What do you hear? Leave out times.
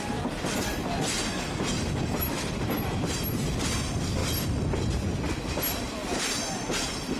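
Passenger car riding on the rails, heard from aboard: a steady rumble of the wheels with repeated clicking over the rail joints.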